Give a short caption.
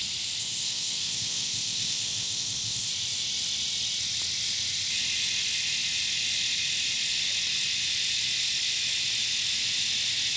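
Steady, high-pitched evening chorus of insects such as crickets, chirring without a break.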